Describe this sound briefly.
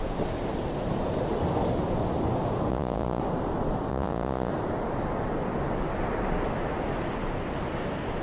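Low sea waves breaking and foam washing up over a sandy beach.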